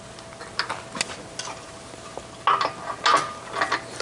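A handful of faint, separate clicks and taps from a Yakima SwingDaddy swing-away hitch bike rack as its swing arm is locked and tightened back in place.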